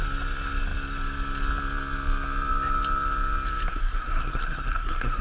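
Portable air compressor running steadily to inflate a vehicle tyre through its coiled hose: a constant buzzing tone over a fluttering low rumble, with a few light clicks.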